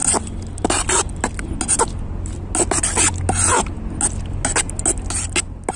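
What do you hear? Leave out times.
Kitchen knife stirring and scraping through paneer cubes and spiced curd in a steel bowl, in a quick irregular run of short wet strokes.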